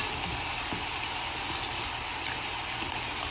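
Cassava balls deep-frying in hot oil with a steady sizzle, and a few sharp clicks of tongs against the pot, the loudest about a third of half a second in.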